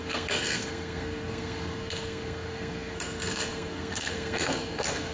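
Small sharp metallic clicks of a wrench working the battery terminal clamp to disconnect the battery, irregular and spaced out, coming more often in the second half. A faint steady hum runs underneath.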